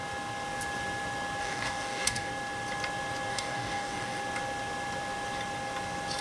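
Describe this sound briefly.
Scattered light clicks and taps of hands and a tool working a belt carriage and its tensioner screws on an FLSun Q5 delta 3D printer, over a steady high-pitched hum.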